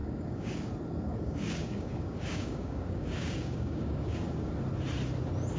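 Broom sweeping a path: soft, regular swishes about once a second, over a low rumble.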